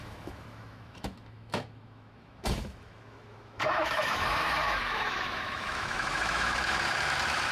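Car engine idling with a low hum and a few sharp clicks, then revving up loudly and pulling away about three and a half seconds in.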